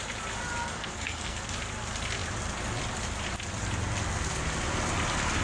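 Steady heavy rain pattering on a wet road. Over the last couple of seconds a passing vehicle's engine and tyres on the wet road grow louder beneath it.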